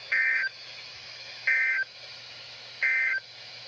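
Three short bursts of Emergency Alert System data tones, the end-of-message signal that closes the alert, played through the speaker of a Midland NOAA weather radio about a second apart over a steady radio hiss.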